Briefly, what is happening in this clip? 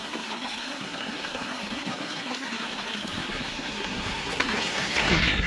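Spring water pouring from the spouts of a stone fountain and splashing onto the grate below, a steady trickling and splashing.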